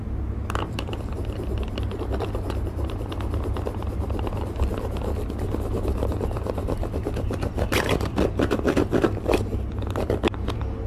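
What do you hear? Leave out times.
Pressed highlighting powder being scraped and crushed to loose powder in its plastic compact.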